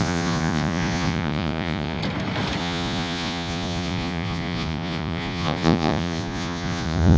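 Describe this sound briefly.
Drum concrete mixer running steadily, with crushed stone clattering as it is tipped in and scattered knocks and rattles of the machinery. People's voices are heard over it.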